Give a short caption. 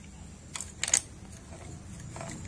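Scattered light clicks and clinks of the rack-and-pinion steering assembly being handled and its rack slid through the housing, over a low rumble that swells and fades.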